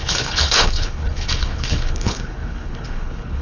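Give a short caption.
Foil wrapper of a trading-card pack being torn open and crinkled by hand.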